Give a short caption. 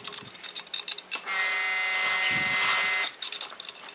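Hand ratchet clicking in short irregular runs as the camshaft bearing cap bolts on a BMW M52 cylinder head are drawn down a little at a time, so the new camshaft is not cracked.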